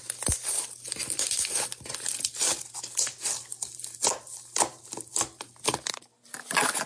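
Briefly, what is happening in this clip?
Hands kneading and squeezing blue slime.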